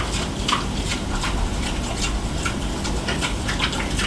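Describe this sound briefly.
Pigs eating from metal bowls: faint, irregular clicks and ticks of chewing and snouts knocking the bowls.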